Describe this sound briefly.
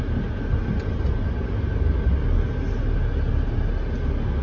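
Jeep Gladiator crawling up bare slickrock, heard from inside the cab: a steady low engine and drivetrain rumble at crawling speed.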